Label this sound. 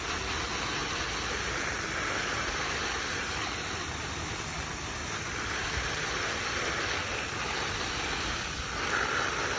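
hose spray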